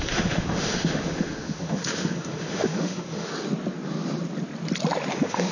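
Wind and water noise, with scattered light clicks and taps.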